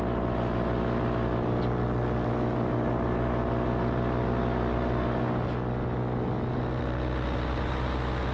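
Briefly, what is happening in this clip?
Parajet Maverick paramotor's Vittorazi Atom 80 single-cylinder two-stroke engine and propeller running steadily in flight, its pitch shifting slightly now and then.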